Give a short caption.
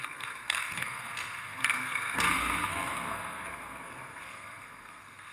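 Hockey skate blades scraping and carving on rink ice, with sharp clacks of stick and puck.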